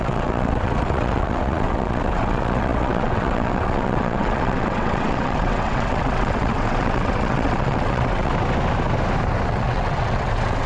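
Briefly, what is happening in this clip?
Helicopter rotor and engine noise heard from inside the cabin during the descent and landing, a loud, dense, steady rush.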